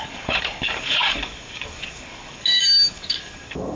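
A few light clicks of handling, then, about two-thirds of the way through, a short bright ringing clink of several high tones, lasting under half a second and cutting off abruptly.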